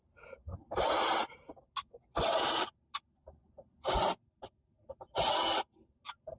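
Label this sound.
cordless drill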